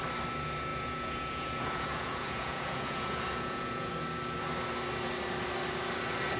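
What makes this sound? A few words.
machinery hum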